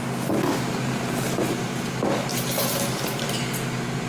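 A package being unboxed by hand: scattered small knocks and clicks of cardboard and the items inside being handled, with light rustling, over a low steady hum.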